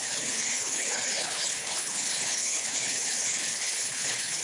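A pack of wing slot cars racing, their small electric motors whining high and sweeping up and down in pitch over and over as they accelerate down the straights and brake into the turns.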